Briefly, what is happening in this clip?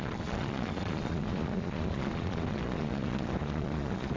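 Quadcopter's electric motors and propellers buzzing steadily while it hovers, heard from the camera on board. The hum's pitch drifts slightly up and down as the motors adjust.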